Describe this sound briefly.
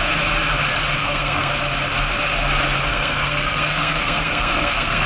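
Snowmobile engine running at a steady speed under way.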